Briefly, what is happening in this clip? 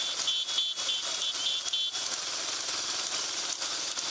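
Motor vehicle engines running amid a steady rush of noise.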